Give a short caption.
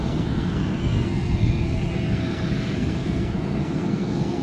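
Steady engine drone with a constant whine from a Boeing 777 under tow behind its tug, growing a little louder as it comes slowly closer.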